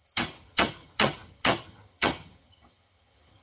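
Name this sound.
tool strikes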